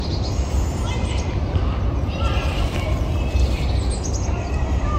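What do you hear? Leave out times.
Outdoor ambience.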